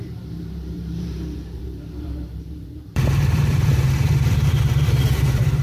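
A faint low hum, then about three seconds in a sudden cut to a tricycle's motorcycle engine running loud and steady, heard from inside the sidecar.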